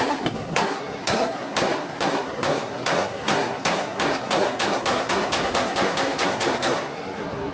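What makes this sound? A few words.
bangs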